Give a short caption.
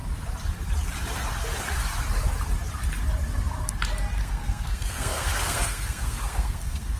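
Small waves lapping and trickling against the hull of a moored boat, coming and going unevenly over a steady low rumble.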